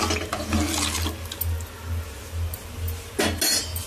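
Steel spoon stirring watery rice and moong dal in an aluminium pressure cooker, with sloshing and light clinks against the pot, then a couple of sharp metal knocks near the end. A low steady hum underneath.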